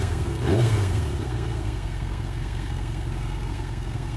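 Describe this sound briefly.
A motorcycle engine idling, with repeated quick throttle blips in three clusters, each rev climbing sharply and dropping back to idle.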